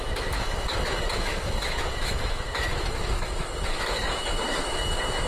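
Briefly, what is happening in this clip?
R32 subway cars running on an elevated steel structure: wheels rumble and clatter over the rail joints.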